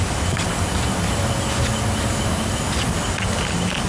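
Scattered soft taps and scratches of small paws and claws on a woven mat and cardboard as a baby African genet and kittens wrestle: one about half a second in and a few more near the end, over a steady low background hum.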